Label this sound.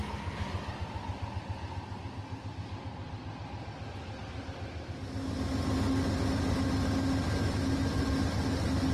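diesel locomotive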